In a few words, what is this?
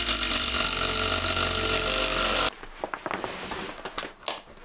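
impact driver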